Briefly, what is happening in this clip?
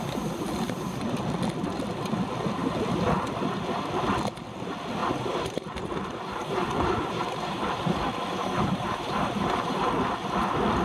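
Wind and road noise on a handlebar-mounted camera on a road bike riding at race speed in a pack. It makes a steady rushing noise with tyre rumble and no clear breaks.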